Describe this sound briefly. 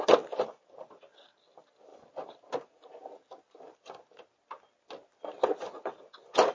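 Aluminium micromesh gutter guard scraping and rattling against asphalt shingles and the gutter lip as it is worked into place under the shingle edge. It comes in irregular bursts of scraping with a few sharp clicks.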